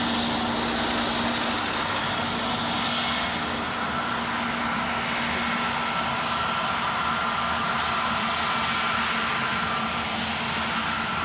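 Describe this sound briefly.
Airbus A321neo's Pratt & Whitney PW1100G geared turbofan engines running at low taxi thrust as the airliner taxis past: a steady jet noise with a steady whine laid over it.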